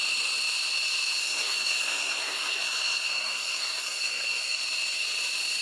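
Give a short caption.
Fighter jet engines running at ground idle on the flight line: a steady high-pitched whine over a constant rushing noise.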